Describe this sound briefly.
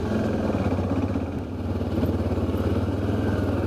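Motorcycle engine running steadily as the bike rides along a rough gravel track.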